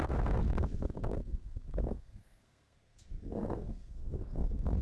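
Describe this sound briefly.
Wind rushing over the camera's microphone during a rope jump's free fall and pendulum swings.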